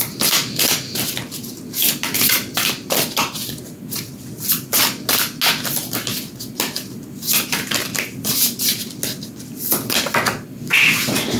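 Deck of tarot cards being shuffled by hand: a run of soft, irregular card riffles and flicks, with a louder rustle near the end.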